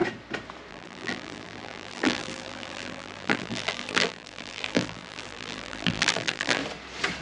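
Irregular knocks, clacks and scuffs, over a dozen of them with the busiest run near the end, and a faint creak about two and a half seconds in.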